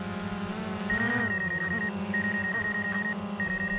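Snowbike engine running at steady revs, with a brief rise and fall in pitch about a second in. A high beeping tone repeats in pulses about a second long throughout.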